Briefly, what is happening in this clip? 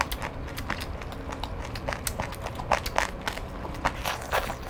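Close-miked chewing and biting of chicken feet in Thai-style sauce: many irregular crunches and crackles.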